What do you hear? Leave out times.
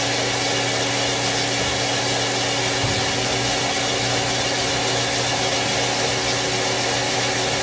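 Steady electrical and mechanical hum of a powered-up Haas SL-30 CNC lathe: a low drone with a few steady higher tones over a hiss, and a few faint knocks along the way.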